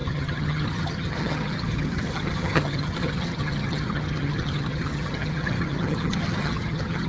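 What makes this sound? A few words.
kayak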